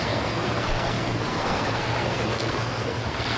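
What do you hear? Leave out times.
Calm sea water lapping and sloshing against rocks in a narrow gully, coming in irregular surges.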